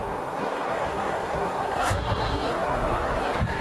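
Steady rushing noise of wind on a handheld camera microphone outdoors, with a faint low rumble underneath.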